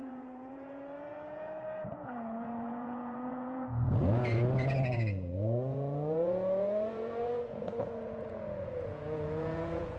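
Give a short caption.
BMW M6 V10 engines, several cars in turn, some with Eisenmann race exhausts, accelerating and changing gear with revs rising and falling.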